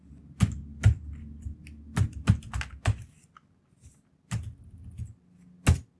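Typing on a computer keyboard: irregular keystroke clicks, singly and in short runs, with a pause of about a second near the middle.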